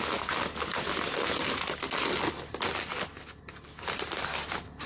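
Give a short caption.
Bubble wrap and plastic packaging crinkling and crackling as a parcel is unwrapped by hand, in irregular spells with brief pauses.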